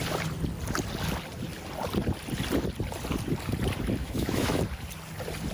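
Wind buffeting the microphone in loud, uneven gusts, with water lapping and splashing in the shallows.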